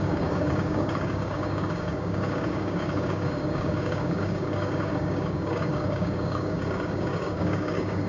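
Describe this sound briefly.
Hoover W3590 single-tub washing machine running its wash: the electric motor hums steadily while the side-wall pulsator churns the sudsy whites in the tub.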